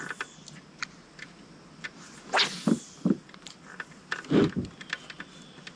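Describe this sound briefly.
Scattered small clicks and knocks of fishing tackle being handled in a plastic kayak.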